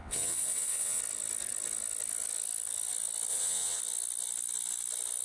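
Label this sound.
cordless ratchet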